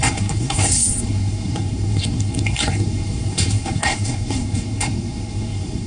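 Vegetable oil poured from a bottle into an empty ceramic-coated frying pan: faint, with a brief hiss about half a second in and a scattering of short clicks and ticks.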